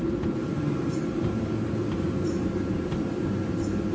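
Steady low rumble with a faint steady hum, and a short high chirp about every second and a half.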